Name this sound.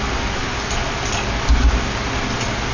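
computer mouse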